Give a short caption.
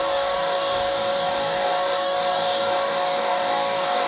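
A motor running steadily with a constant whine.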